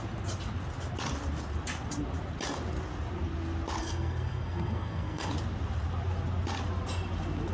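Tennis ball being hit back and forth in a practice rally: sharp pops of the ball off racquet strings and off the hard court, about one every second and a half, over a steady low hum.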